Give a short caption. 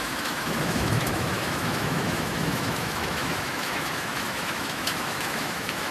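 Heavy thunderstorm downpour, rain pouring steadily.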